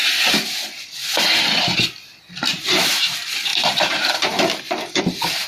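Clear plastic wrapping crinkling and rustling as it is pulled off a stove's metal burner parts in a cardboard box, with irregular light knocks and taps from handling. The sound pauses briefly a little past two seconds in, then picks up again.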